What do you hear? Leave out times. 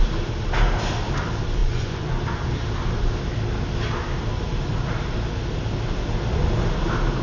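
Gondola lift station machinery: a steady low rumble, with scattered sharp clicks and clanks as the cabins move along the station track.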